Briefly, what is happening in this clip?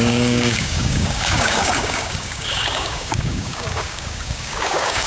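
Shallow, muddy water sloshing and splashing as hands grope under the surface, with wind buffeting the microphone as a low rumble.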